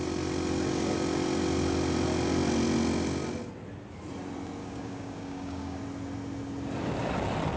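Ferrari F430 GT2 race car's V8 engine idling steadily in a pit garage. About three and a half seconds in, it drops to a quieter, steady note, and a rush of noise builds near the end.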